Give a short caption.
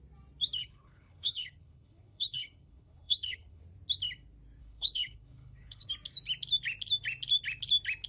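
Male long-tailed shrike (cendet) in breeding condition calling.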